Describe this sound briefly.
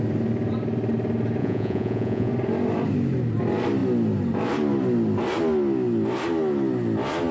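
Race-tuned Yamaha MX-King 150's single-cylinder four-stroke engine revved on the stand: quick throttle blips.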